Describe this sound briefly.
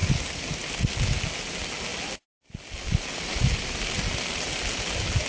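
Steady rain hiss with irregular low thuds of heavier drops.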